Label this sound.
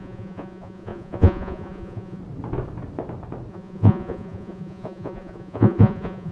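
fireworks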